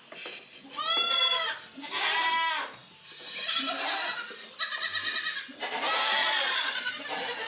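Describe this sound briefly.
Nigerian Dwarf goats bleating loudly: about seven long calls in quick succession, at different pitches, some overlapping.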